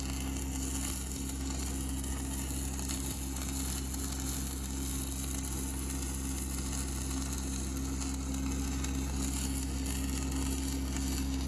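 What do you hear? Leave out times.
Stick-welding arc from a 1/8-inch E6010 rod, a steady harsh crackle as the welder runs a bead around a pipe on a plate, with a steady low hum underneath.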